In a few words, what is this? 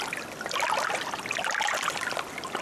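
running water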